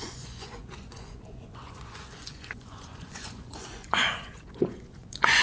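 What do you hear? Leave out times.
Close-up eating sounds of a person biting into and chewing a hamburger with a crunchy Cheetos crust.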